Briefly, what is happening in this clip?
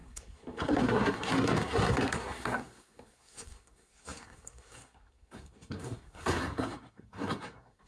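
Irregular knocks, thunks and rattles of a Honda ATV's plastic body parts and fittings being handled and worked loose during disassembly.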